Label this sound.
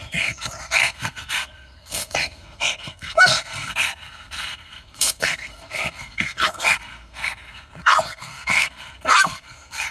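dog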